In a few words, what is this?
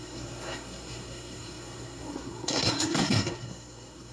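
pot lid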